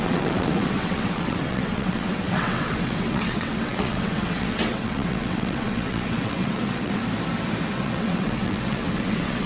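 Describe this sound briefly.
Proto-1 RFM-6D rotary tube end forming machine running as it beads and cuts off a 6-inch metal tube.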